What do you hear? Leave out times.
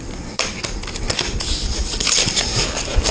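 Cardboard retail box of a Samsung 980 Pro M.2 SSD being opened by hand.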